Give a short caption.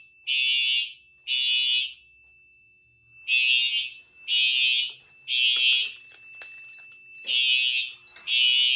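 Simplex TrueAlert fire alarm horns sounding the temporal-three evacuation pattern.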